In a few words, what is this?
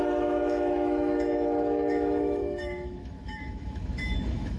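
train horn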